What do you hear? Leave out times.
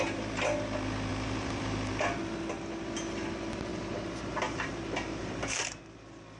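Excavator engine and hydraulics running steadily while a hydraulic log-splitter attachment forces wood apart, with scattered sharp cracks and the clatter of splitting wood.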